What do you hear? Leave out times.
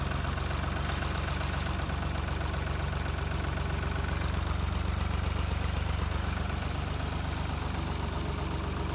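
Farm tractor engine running steadily, heard from the driver's seat close to its upright exhaust muffler while it carries a round bale on the front loader.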